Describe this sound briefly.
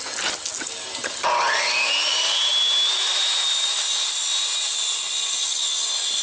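A few knocks.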